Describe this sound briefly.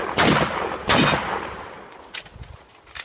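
Shotgun fired in rapid strings: three shots, a pause with a few light clicks and a brief high tone.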